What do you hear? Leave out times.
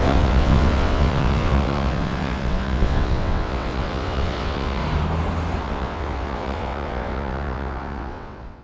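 Semi-trucks driving past at close range.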